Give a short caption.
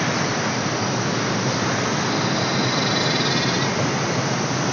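Humid forest ambience.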